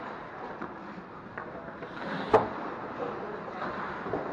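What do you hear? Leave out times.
Ice hockey play on a rink.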